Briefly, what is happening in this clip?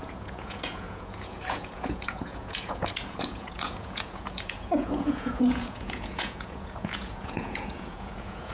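People chewing and biting close to a clip-on microphone, eating fufu and ogbono soup by hand and biting into a large piece of meat, with many scattered sharp lip smacks and mouth clicks.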